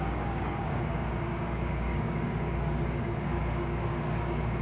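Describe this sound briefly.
Gas-engine leaf blowers, a backpack blower and walk-behind wheeled blowers, running steadily with a loud engine drone and whine.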